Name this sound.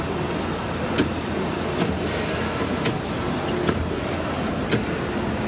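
printing machine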